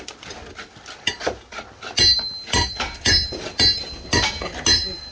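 Metal striking metal on a building site: sharp, ringing clinks, a few light taps at first, then a steady beat of about two a second from a little before halfway.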